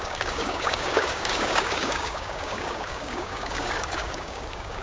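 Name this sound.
lake water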